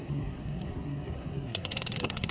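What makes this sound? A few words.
fishing reel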